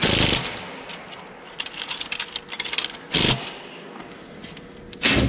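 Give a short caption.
Cordless impact wrench hammering in short bursts while running down bolts on a diesel engine's fuel filter housing.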